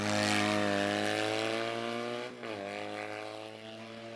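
Race-prepared Fiat 500 hillclimb car accelerating hard past at close range, its engine note loud and climbing in pitch. About two and a half seconds in the revs drop sharply at an upshift, then the engine pulls again as the car moves away, growing fainter.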